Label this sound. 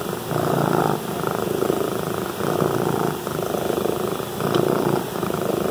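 cat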